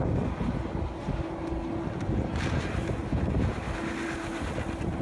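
Wind buffeting the microphone, over the steady running of the blast furnace's air blower.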